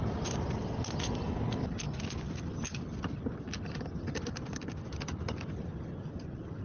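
Irregular sharp clicks and light rattling from a hose fitting being handled and snapped onto the outlet of an electric pressure washer, with the machine not running, over steady background noise.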